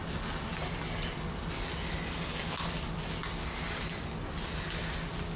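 Light rustling and crinkling of gift wrapping and a string-tied paper card being handled, with a few soft clicks, over a steady hiss.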